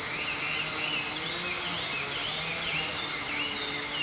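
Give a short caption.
A steady, high insect drone runs throughout. Over it come four spells of quick, chirping bird calls.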